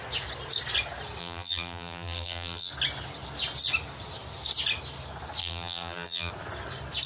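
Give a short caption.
A flock of young chickens peeping continuously.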